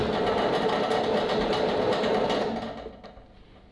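Workshop vehicle lift's electric motor running steadily, starting suddenly and cutting out after about two and a half seconds.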